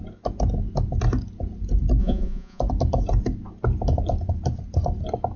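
Typing on a computer keyboard: a quick, uneven run of key clicks, with a short pause a little before halfway.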